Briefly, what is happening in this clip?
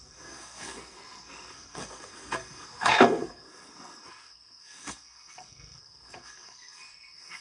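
Steady high insect trilling, with scattered sharp knocks and clatter throughout.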